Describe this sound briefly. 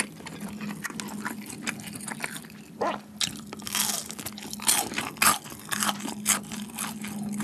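Close-miked chewing of food: wet, crunchy mouth sounds with frequent sharp clicks at an irregular pace, over a steady low hum.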